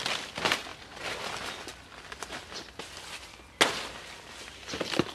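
A sword blade slashing into a banana plant and its dry hanging leaves: crackling rustles of dry leaf, with one sharp chop about three and a half seconds in and more short slashes near the end.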